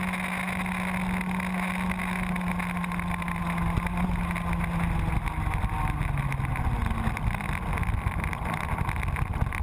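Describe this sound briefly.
Baby ROK kart's small two-stroke engine, heard on board, held at steady high revs.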